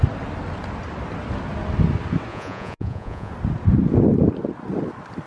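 Wind blowing on a handheld camera's microphone, swelling in low gusts, with a momentary dropout about two-thirds of the way through.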